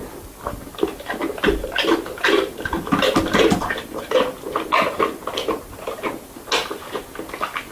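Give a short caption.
A person eating noisily from a small plastic tray: chewing and mouth sounds mixed with the clicks and crinkles of the plastic being handled, in irregular bursts.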